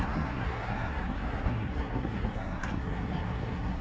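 Steady wind and road noise from riding a road bicycle in a group.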